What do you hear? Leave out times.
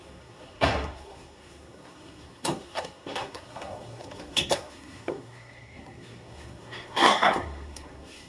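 Irregular clicks, knocks and scrapes of hands working a washing machine's rubber drain hose, plastic pump housing and wire spring hose clamp.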